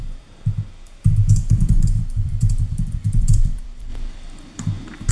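Typing on a computer keyboard: a quick irregular run of keystroke clicks with dull low thuds under them, a burst in the middle and a few more keys near the end.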